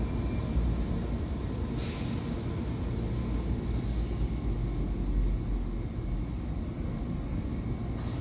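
DC Metrorail train rumbling into an underground station and slowing along the platform, with two brief high-pitched squeals as it slows, about three and a half seconds in and again near the end.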